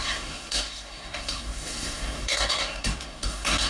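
A metal utensil stirring cooked broad beans in a stainless steel saucepan, clinking and scraping against the pan with short ringing knocks, several in quick succession near the end.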